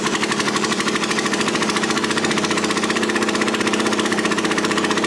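Club Car DS golf cart's single-cylinder four-stroke engine running steadily and loud with no exhaust or muffler fitted, a rapid even firing. It runs on a newly fitted ignition coil, showing that the replacement coil gives spark.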